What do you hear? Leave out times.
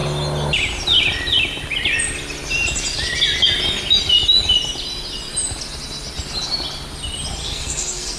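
Several songbirds singing in a spring woodland, overlapping phrases and calls.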